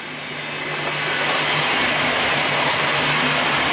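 V/Line VLocity diesel multiple unit approaching and passing at speed. Wheel and rail noise grows louder over the first second and a half, then holds steady, with a low diesel engine hum underneath.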